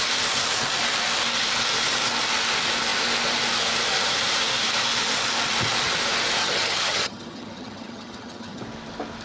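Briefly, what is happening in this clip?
Rokuhan Z-gauge Shinkansen 500 series model train running on its track.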